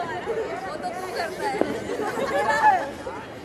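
Chatter of several voices talking over one another, with no single clear speaker; one voice comes through a little louder shortly before two and a half seconds in.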